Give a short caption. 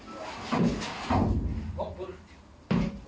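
Bare steel car body shell being tipped onto its side, knocking and thudding against the tyres it rests on.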